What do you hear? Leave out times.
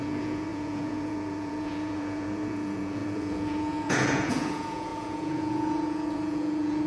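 CNC press brake running with a steady machine hum from its motor, broken by sharp knocks.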